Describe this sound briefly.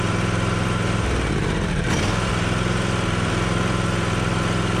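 John Deere riding lawn tractor's engine running at a steady speed as the tractor is driven across the grass.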